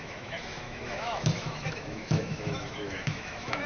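Football being kicked back and forth in a passing drill: three sharp kicks, about a second apart, with players' brief calls and shouts in between.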